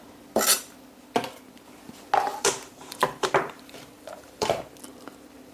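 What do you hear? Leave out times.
Kitchen clatter of a chef's knife and a plastic chopping board as diced onion is scraped off the board into a plastic mixing bowl: a run of sharp knocks and taps.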